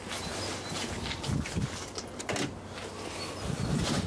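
A building's glass entrance door being opened, with footsteps on paving, a sharp click about two and a half seconds in, and a knock as the door swings open near the end.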